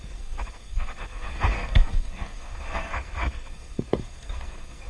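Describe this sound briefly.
Pliers working a hook out of a small catfish held in a cloth: scattered sharp clicks and scrapes of metal, cloth rustling and short knocks on the deck.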